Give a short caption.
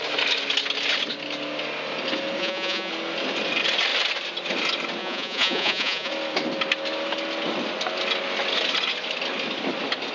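Volvo 940 rally car's engine, heard from inside the cabin, driven hard on a gravel stage. The engine note keeps rising, breaking off and falling as the driver changes gear and takes the corners, over steady road noise with frequent sharp clicks of gravel striking the car.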